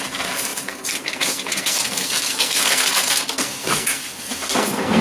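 Crinkling and rustling with many small irregular clicks and taps, as of food or packaging being handled.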